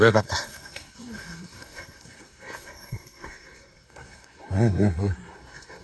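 A Great Pyrenees vocalising in low, wavering howls: one loud bout right at the start and another about five seconds in, with fainter short whines between.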